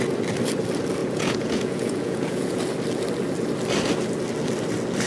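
Brief scuffs and rustles of a kitten wriggling under a hand on a woven rug, a few of them sharper, over a steady low hum.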